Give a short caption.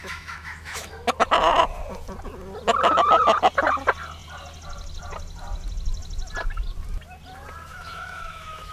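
Chickens clucking, with a rooster crowing in loud, drawn-out calls among them.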